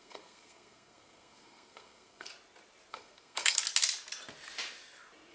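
Scattered clicks and knocks of a spot welder's sheet-metal case and front panel being handled and fitted back together, with a short burst of rapid clattering about three and a half seconds in, the loudest part.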